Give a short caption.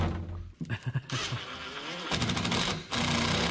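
Cordless power driver running in several short runs as it drives screws, its small motor whirring at changing speed.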